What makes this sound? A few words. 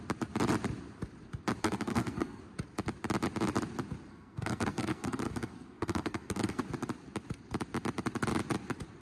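fireworks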